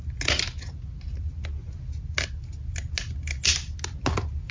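Scissors snipping through the ends of wooden popsicle sticks to trim them flat: two sharp snips, about half a second in and again about three seconds later, with lighter clicks of the sticks being handled in between.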